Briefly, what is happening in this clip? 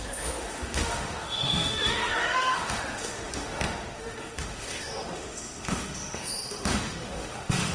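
A basketball bouncing and being dribbled on a hardwood court, in short sharp knocks throughout, with players' voices calling out, all echoing in a large sports hall.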